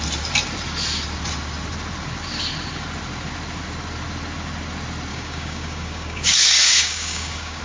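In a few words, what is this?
garbage truck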